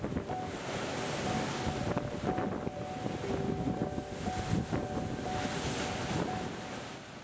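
Rough sea surging and churning, with wind rushing over it and a few faint held tones drifting in and out. It fades out near the end.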